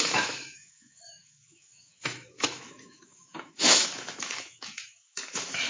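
Sigma electric hand mixer's motor switched off, its whir dying away within the first second. Then scattered knocks and clinks as the mixer and its beaters are handled over the glass bowl, with a louder clatter about four seconds in.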